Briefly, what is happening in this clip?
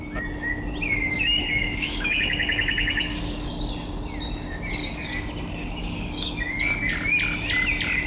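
Woodland songbirds singing in short repeated phrases, several of them ending in rapid trills, over a faint steady low hum.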